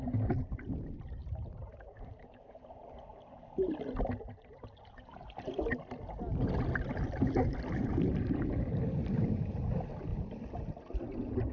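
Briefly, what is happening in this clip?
Water heard from underwater in shallow surf over sand.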